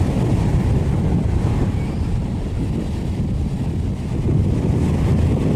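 Wind blowing across the microphone, with the wash of small waves breaking on a sandy shore underneath; it eases a little midway.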